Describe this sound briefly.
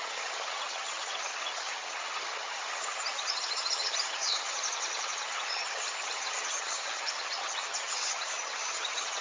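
Steady rushing of a flowing stream, with small birds chirping now and then: a nature-ambience soundtrack.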